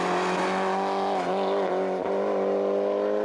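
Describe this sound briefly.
Mitsubishi Lancer Evo 8's turbocharged 2.0-litre four-cylinder engine pulling hard up a hill-climb course.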